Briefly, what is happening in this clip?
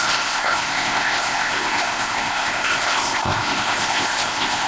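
Boiled bottle gourd sizzling in oil in a pan while a spatula stirs it, scraping and tapping against the pan in irregular clusters, with stretches of steady sizzling in between.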